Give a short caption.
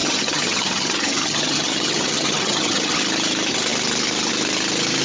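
Briggs & Stratton 8 hp single-cylinder flathead engine on a mini bike running, a loud rapid steady rattle of firing pulses whose speed wavers a little.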